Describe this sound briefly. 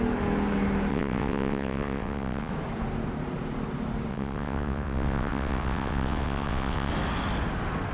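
Street traffic noise: motor vehicles running and passing, over a steady low rumble.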